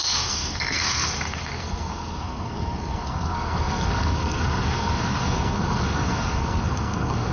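Garden hose with a pistol-grip spray nozzle on its shower setting, opening with a sudden loud burst of hiss just after the start, then a steady hiss of water spraying onto grass and soil.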